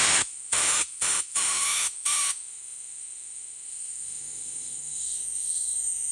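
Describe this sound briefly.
A bearing spun by the jet from a compressed-air blow gun.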